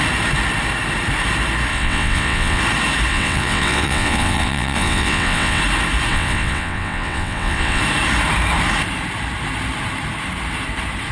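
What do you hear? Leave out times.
Motorcycle engine pulling away, its pitch climbing in steps as it goes up through the gears.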